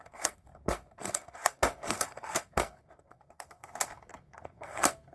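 Irregular clicks and clacks of a Nerf Zombie Strike Doominator's plastic parts being worked by hand, about a dozen sharp clicks spread unevenly.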